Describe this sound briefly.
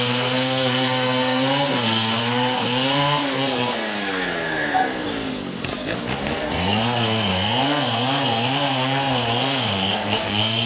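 An engine running hard, its pitch sagging steeply and climbing back several times, with a high whine coming and going.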